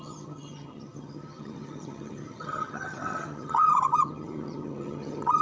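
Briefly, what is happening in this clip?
Caged zebra dove (perkutut) cooing.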